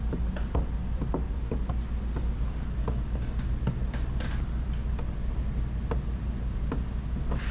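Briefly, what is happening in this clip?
Hand squeegee and tucking tool working wet paint protection film on a car bumper: scattered small clicks, taps and scrapes, with a few short hissing swishes, over a steady low hum.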